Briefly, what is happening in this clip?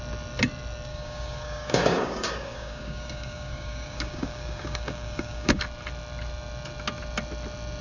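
A steady electrical hum runs under scattered clicks and taps as a screwdriver and wires are handled in a metal electrical disconnect box.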